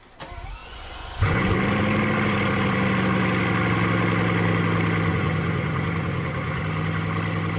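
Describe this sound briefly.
Bugatti Chiron's quad-turbo W16 engine idling.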